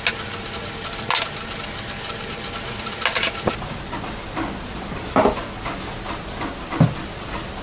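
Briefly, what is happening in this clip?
Wooden blocks being handled on a wooden table: scattered knocks, taps and clacks as glued segment stacks are picked up, banded with rubber bands and set down.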